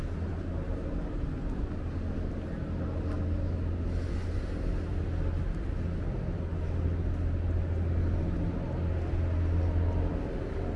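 A steady low engine drone that runs on without a break.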